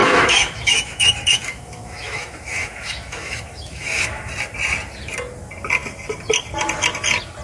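A tool scraping over a rough, gritty surface in irregular strokes: one loud, longer scrape at the start, then shorter scrapes that bunch together again near the end.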